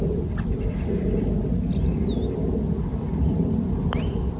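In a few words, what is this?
golf club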